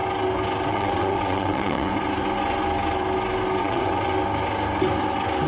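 Twin-shaft metal shredder comes on abruptly and runs empty, its rotating cutter shafts and drive making a steady mechanical whine with a grinding rattle underneath.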